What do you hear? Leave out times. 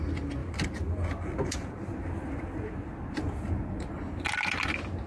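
Light clicks and rattles of fuel-line connectors being handled and fitted on a Delphi diesel fuel filter housing.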